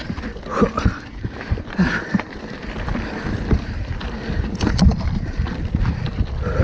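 Mountain bike clattering over rocky hardpan and loose stones: an irregular run of knocks and rattles from the tyres, frame and suspension hitting rock, over a steady rumble of tyres on dirt. The loudest knock comes about five seconds in.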